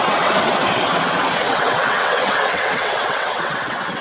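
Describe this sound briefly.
EP07 electric locomotive and its passenger coaches passing through at speed.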